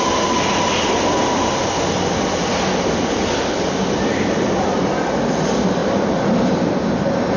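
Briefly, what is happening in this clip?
London Underground 1992 Tube Stock train pulling out of a tube platform.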